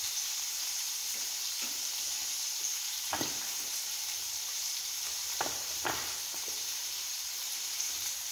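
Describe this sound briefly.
Steady sizzle of food frying in hot oil in a pan on a gas stove.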